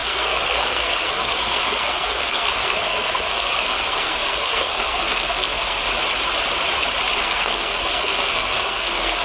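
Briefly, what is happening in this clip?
Fountain water jets splashing down into a basin.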